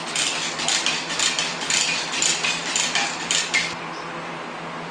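Manual chain hoist being hand-pulled to lift a heavy concrete casting: the metal chain clinks through the hoist in rhythmic pulls, about two a second, and stops about three and a half seconds in.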